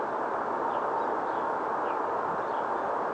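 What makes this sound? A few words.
bird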